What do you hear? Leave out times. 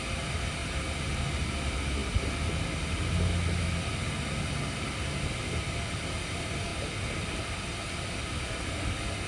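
Canister-gas pocket stove burning under a covered pot: a steady gas hiss from the burner.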